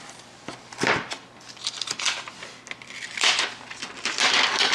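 Clear plastic wrap crinkling as it is peeled and pulled off a new tablet by hand. One sharp crackle comes about a second in, a few scattered ones follow, and the crinkling grows denser near the end.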